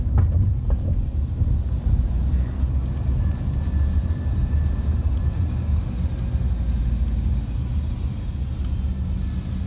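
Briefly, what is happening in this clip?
Steady low rumble of a car's engine and road noise heard inside the cabin while driving.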